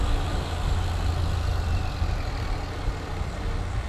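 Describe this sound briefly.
Wind buffeting the microphone of an action camera on a moving road bike, with tyre noise on the tarmac, as the rider rolls along in a group of cyclists.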